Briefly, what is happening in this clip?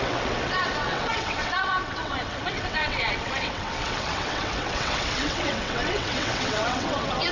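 Indoor swimming pool ambience: a steady wash of water and hall noise.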